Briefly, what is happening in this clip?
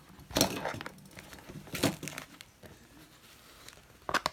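Hands working pliers on the metal rivet posts of a faux-leather planner cover: scattered clicks and rustling of the cover, with a few sharper knocks.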